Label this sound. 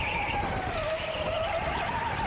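go-kart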